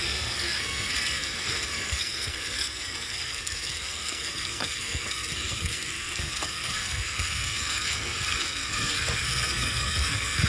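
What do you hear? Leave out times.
Small electric gear motor of a toy walking robot running steadily, with a high whirr and fast ticking from its plastic gears and legs as it walks.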